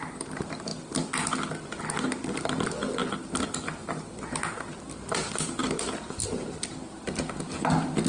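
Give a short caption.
Small screwdriver turning a terminal screw on a plastic extension board, with irregular light clicks and scrapes of the tip in the screw head and the board being handled, as the red live wire is clamped to the switch terminal.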